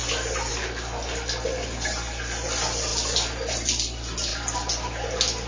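Handheld bidet sprayer (shattaf) spraying water into a toilet bowl: a steady hiss and splash, with a steady low hum underneath.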